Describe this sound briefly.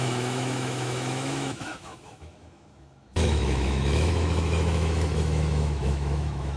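Big-rig diesel engine idling under an open hood.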